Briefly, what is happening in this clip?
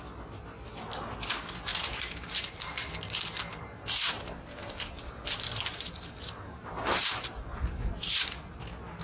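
Sheet of paper being handled and sliced against the sharpened edge of a restored briquet saber, in a string of short, sharp crackles and rips.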